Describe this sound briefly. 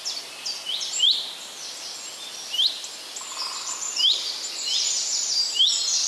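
Small forest birds calling together: high, quick chirps and trills.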